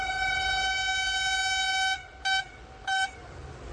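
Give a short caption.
Locomotive horn on an Egyptian Talgo train sounding a long single-note blast.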